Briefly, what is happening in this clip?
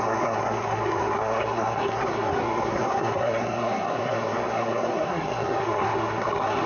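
Diesel engines of a JCB 3DX backhoe loader and a tractor running steadily, growing a little louder and easing off a few times as the backhoe digs and dumps mud.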